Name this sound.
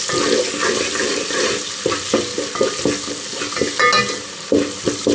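frying onions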